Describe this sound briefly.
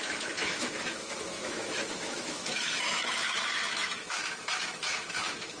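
Lego Technic passing mechanism and plastic Lego wagons running on Lego track: a steady whirr of plastic gears and wheels with frequent clicks and clatters of plastic parts.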